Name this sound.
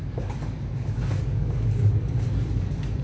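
rumble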